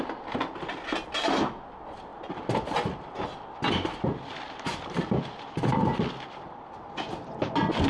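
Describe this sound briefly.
Irregular knocks, bangs and clatter of hand work on a building site, with no steady machine running underneath; the hits come singly and in short busy clusters.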